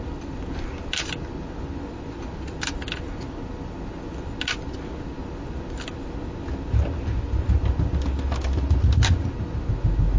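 Small metal parts and needle-nose pliers clicking as a replacement brush spring is fitted to a Lionel locomotive motor's brush plate by hand: four sharp clicks a second or two apart, with a low rubbing and handling rumble from about two-thirds of the way in.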